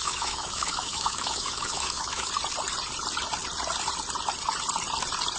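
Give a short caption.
Shallow stream water trickling steadily over stones.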